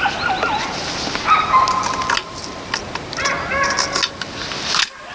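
Break-action shotgun being loaded and closed: three sharp metallic clicks, the loudest about five seconds in as the action snaps shut. Repeated short bird calls go on behind it.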